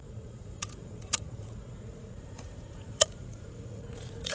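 A few sharp taps and clicks as thick ground masala paste is scooped into an earthen clay pot, with a brief rush of noise near the end.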